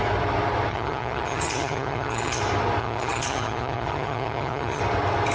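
Scissors snipping through paper, five short crisp cuts spread over a few seconds, above a steady low hum.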